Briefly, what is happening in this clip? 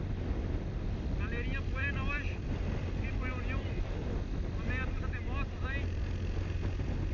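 Motorcycle engine running at a steady cruise with wind rushing past, a continuous low drone.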